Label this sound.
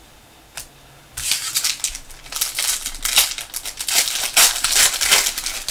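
card pack wrapper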